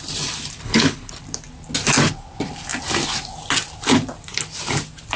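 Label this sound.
slime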